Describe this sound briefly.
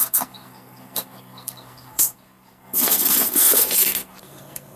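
Twin-tip alcohol marker scratching across paper in quick, scribbled hatching strokes.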